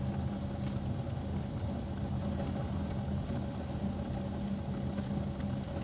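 A steady low mechanical hum, like a small motor running, with a few faint light clicks of metal knitting needles working yarn.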